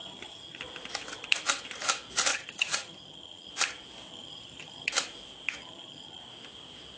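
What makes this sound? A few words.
remote-control car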